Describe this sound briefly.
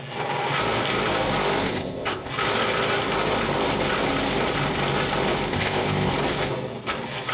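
Drill press boring a large hole in cold rolled steel with a big bit, straight after a half-inch hole with no intermediate sizes: the bit chatters against the steel, a harsh steady grinding over the motor's hum.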